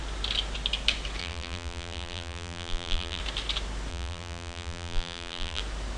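Computer keyboard typing in three short runs of keystrokes with pauses between.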